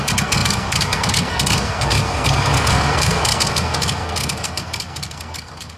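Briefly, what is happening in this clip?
Supercharged engine of a light modified pulling tractor running loud and rough.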